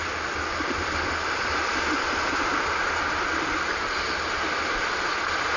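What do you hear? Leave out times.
Whitewater of a big river rapid rushing steadily around a paddle raft, with a low rumble underneath.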